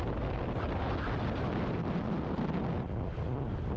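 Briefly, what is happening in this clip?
Steady wind rush on the microphone over the running noise of a motor scooter under way on the road.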